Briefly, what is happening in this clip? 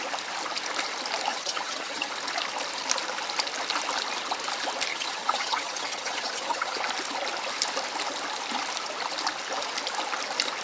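Small shallow brook trickling over rocks: a faint, steady babble of running water.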